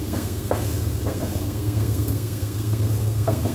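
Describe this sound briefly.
Onion and garlic frying in oil in a frying pan, stirred with a spatula that scrapes and taps the pan now and then. A steady low hum runs underneath.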